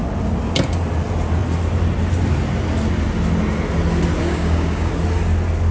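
Steady low rumble of street traffic, with two sharp clicks, one about half a second in and one near the end.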